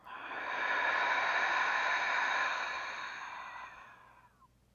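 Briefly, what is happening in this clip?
A woman's deep cleansing breath.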